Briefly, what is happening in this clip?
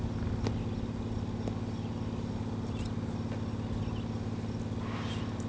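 A steady low engine hum, like a diesel idling, with a few faint clicks.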